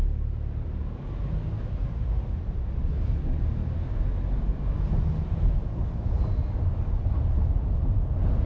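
Low, steady rumble of wind buffeting the microphone outdoors, with faint street noise in the background.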